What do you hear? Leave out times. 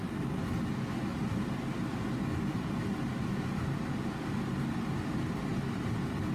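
A steady low rumbling noise.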